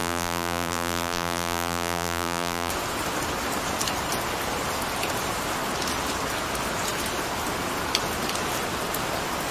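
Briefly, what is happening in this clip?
Steady gentle rain falling, an even hiss with scattered sharp ticks of single drops, a few of them louder.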